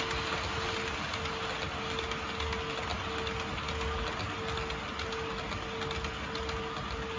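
HO-scale (1/80) model train of passenger coaches rolling along the track: a steady rolling rumble with many light clicks from the wheels over rail joints, under a steady hum.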